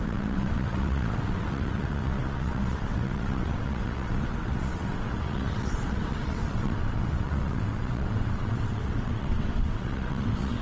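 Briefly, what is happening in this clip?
Cabin noise inside a GAZ A64R45 minibus on the move: a steady low rumble of its Evotech engine and tyre and road noise.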